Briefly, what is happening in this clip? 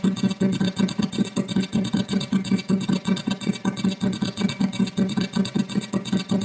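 Strobe-light flicker picked up by a solar cell and played through distortion and DD-7 delay pedals into a small speaker: a steady, rapid pulsing buzz over a low hum.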